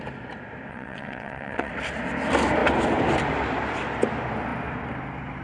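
Liquid laundry detergent (Vel Rosita) being poured into a cut-open plastic jug: a splashing hiss that swells about two and a half seconds in and then fades.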